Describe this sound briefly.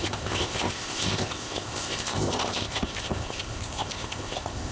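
Shellfish grilling over charcoal, with irregular clicks and crackles from the shells and from metal tongs turning them on the grate, plus some chewing. A steady low hum runs underneath.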